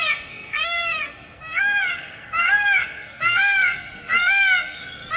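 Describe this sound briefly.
Indian peacock calling.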